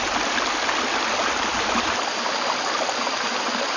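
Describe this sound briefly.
Shallow rocky stream flowing steadily, an even rush of water over stones.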